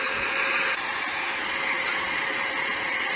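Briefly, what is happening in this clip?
Handheld electric air duster for cleaning computers blowing steadily: a strong hiss with a held tone.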